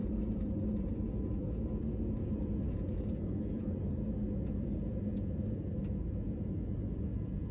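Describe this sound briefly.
Jet airliner engines running at takeoff power: a loud, steady rumble with a constant low hum, unchanging throughout.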